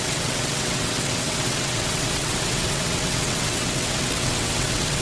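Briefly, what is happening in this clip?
Steady hiss with a low, even hum and no other sound: the background noise of a transfer of silent home-movie film.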